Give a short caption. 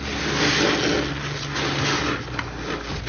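Soapy sponges being squeezed and wrung in a sink full of thick suds and water.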